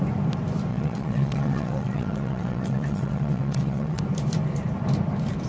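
Steady low running rumble of an E7 series Shinkansen train, heard from inside the passenger car, with a few faint ticks over it.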